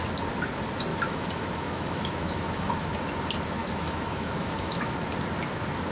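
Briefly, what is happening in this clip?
Water dripping from wet moss on rock: many small, irregular drips over a steady rushing background.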